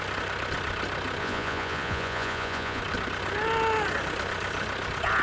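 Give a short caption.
An engine running steadily at idle, with an even low drone.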